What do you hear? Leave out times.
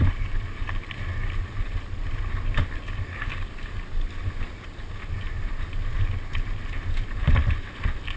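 Mountain bike riding fast over a rough dirt trail: a steady low rumble of wind on the microphone and trail vibration, broken by frequent knocks and rattles as the bike hits bumps.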